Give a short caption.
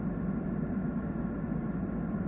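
Steady cabin noise of an Airbus airliner in cruise: the jet engines' drone and the rush of air around the fuselage, heard from inside the cabin, with a few faint steady whining tones above it.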